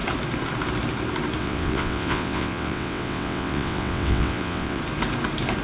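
Fast touch typing on the OneGx1 7-inch mini laptop's small keyboard: a quick, irregular patter of key clicks. A low, steady background rumble lies under it.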